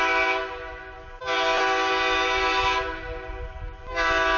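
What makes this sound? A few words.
train horn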